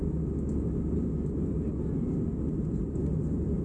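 Jet airliner's engines during take-off: a steady low rumble that holds an even level throughout.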